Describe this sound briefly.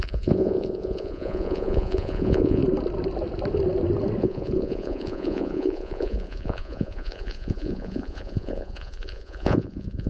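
Sea water heard through a camera at and under the surface.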